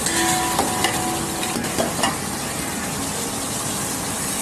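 Mutton pieces sizzling in a red chilli and curd gravy in a metal pot, stirred with a metal ladle that scrapes and knocks against the pot several times in the first couple of seconds.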